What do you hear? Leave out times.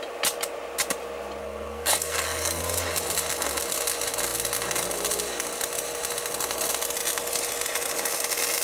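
Stick-welding arc crackling and hissing steadily as an electrode burns at about 170 amps, drawing current through the copper-to-aluminium wire joint under test, with a steady tone underneath.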